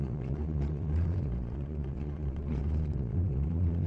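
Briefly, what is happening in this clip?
Car cabin road noise: a steady low rumble of engine and tyres on a paved road, heard from inside the moving car.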